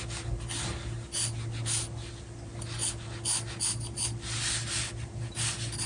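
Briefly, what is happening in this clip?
Pencil sketching lightly on paper: faint, short scratchy strokes repeating throughout as the rough guide shapes are drawn.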